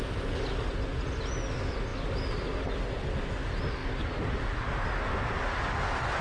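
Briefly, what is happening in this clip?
Steady low wind rumble on the microphone and road noise from a moving vehicle, swelling and easing a few times.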